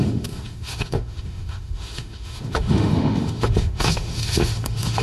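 An Arctic Cat Alterra ATV starter motor being wiggled and pulled straight back out of its bore in the engine case by a gloved hand: scattered metal clicks and knocks with scraping and rustling between them.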